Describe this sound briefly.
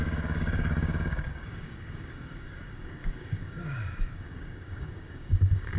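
Dirt bike engine running at a low, steady speed as the bike is ridden slowly.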